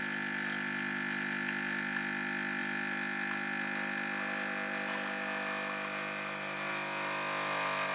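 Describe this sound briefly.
A steady hum of several held tones that starts abruptly and holds unchanged.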